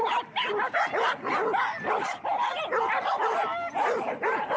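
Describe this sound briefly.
Several dogs barking and yipping over one another in a constant, overlapping stream of short, sharp barks and higher yips as they run and play together.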